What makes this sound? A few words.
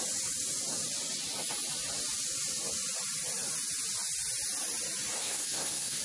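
spray gun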